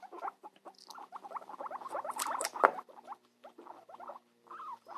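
Guinea pig chewing cucumber and carrot: a fast, uneven run of small crunching and nibbling sounds, busiest in the middle.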